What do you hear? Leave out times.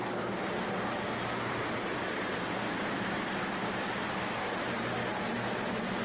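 O-gauge model freight cars rolling past on three-rail track: a steady, dense noise of metal wheels running on the rails, with a faint low hum underneath.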